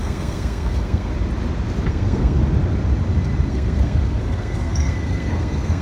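Class 399 Citylink tram-train pulling into a street-running tram stop: a low rumble of wheels on rail with a faint steady whine above it, growing a little louder about halfway through as it draws alongside.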